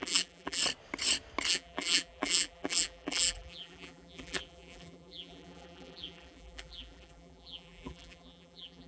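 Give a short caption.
Hand tools scraping and shaving a pre-dried ash axe handle.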